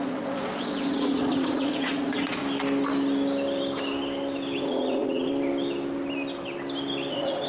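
Songbirds singing: quick descending chirps, then a stepped, repeating phrase in the second half, over a steady low drone of several held tones. A few sharp clicks come about two and a half seconds in.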